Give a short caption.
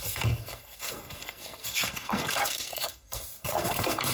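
Paper pages of spiral-bound notebooks being handled and turned, rustling and swishing irregularly, with a few knocks of the notebooks against the desk.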